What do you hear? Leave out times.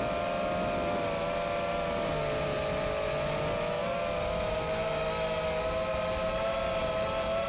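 Parrot quadcopter's electric motors and propellers whining steadily, heard from on board: several close tones that waver and dip slightly in pitch as the drone changes speed.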